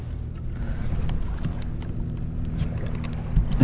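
A steady low engine drone with scattered clicks and wind noise over it, ending with a short burst of voice.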